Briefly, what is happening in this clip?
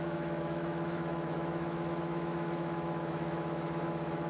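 Prochem Performer 405 truck-mount carpet cleaner running: its Nissan A15 engine and Sutorbilt 4.5 blower make a steady, even drone with constant tones and no change in speed.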